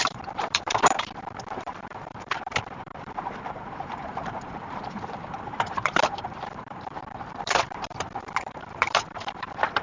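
Scattered light clicks and knocks as cut gerbera stems are handled and pushed into floral foam in a metal pot at a worktable, over a steady background hum.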